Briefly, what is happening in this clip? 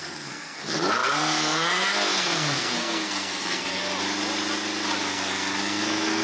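Off-road buggy's engine revving hard in deep mud.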